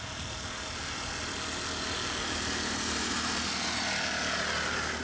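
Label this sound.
engine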